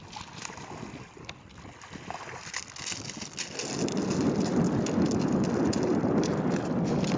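Footsteps crunching and clattering on beach shingle, sharp stone clicks throughout. About halfway through, wind buffeting the microphone grows loud and covers much of it.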